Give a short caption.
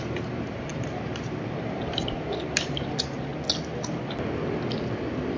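A person chewing a mouthful of rice and side dishes, faint, with scattered short wet mouth clicks and smacks throughout.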